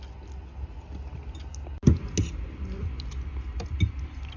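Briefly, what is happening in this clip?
Tableware clinking: a glass tea glass set on its china saucer and a fork scraping and tapping on a china plate, in scattered sharp clinks, over a low steady rumble.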